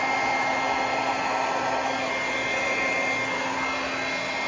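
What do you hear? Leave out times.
Handheld electric air blower running steadily, a continuous rush of air with a steady whine, blowing wet acrylic paint across a canvas.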